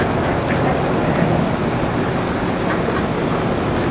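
Mallard hen giving a few short quacking calls to her ducklings, over a steady background noise.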